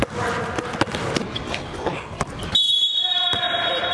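A basketball bouncing on a gym floor, a few sharp knocks over the first couple of seconds, with voices in the background. Near the three-second mark the sound changes abruptly to a steady high-pitched tone that holds to the end.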